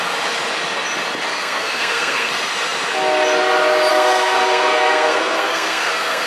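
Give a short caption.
Circus train passenger cars rolling past, their wheels clicking steadily over the rails.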